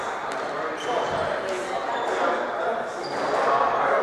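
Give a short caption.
Squash rally: the rubber ball cracks off rackets and walls a few times, with short high shoe squeaks on the wooden court floor, over steady chatter of voices in the hall.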